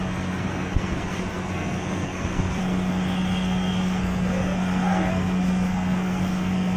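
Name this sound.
hum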